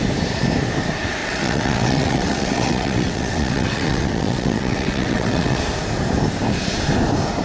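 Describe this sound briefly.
Mitsubishi F-2B fighter's F110 turbofan running at low taxi power as the jet rolls past: a steady rumble and hiss with a faint high whine.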